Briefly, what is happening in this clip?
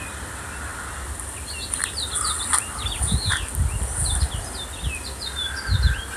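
Small birds chirping outdoors, many short quick chirps overlapping.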